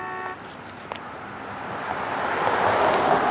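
A car approaching along the street, its tyre and engine noise swelling over about three seconds. A brief steady tone sounds right at the start.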